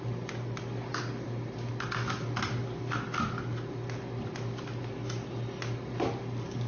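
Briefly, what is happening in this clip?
Irregular light clicks and taps of a screwdriver and wire ends against the plastic terminals of a contactor as a wire is fastened, over a steady low hum.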